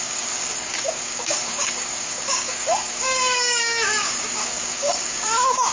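A young child's voice: a few small clicks and mouth sounds, then about halfway through one drawn-out, closed-mouth hum that falls slightly at its end, and short vocal sounds near the end.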